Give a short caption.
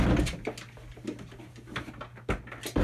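Heavy hard-sided plastic cooler set down and shifted on a wooden workbench.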